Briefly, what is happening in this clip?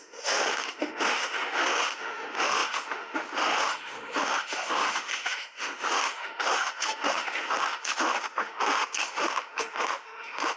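Close-miked crunching and chewing of a frozen berry ice bar.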